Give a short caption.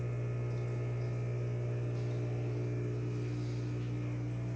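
Aquarium equipment humming steadily at a low pitch, with a few faint ticks.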